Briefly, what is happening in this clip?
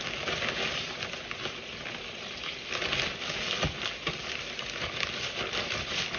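Flour-coated chicken deep-frying in a pot of hot oil.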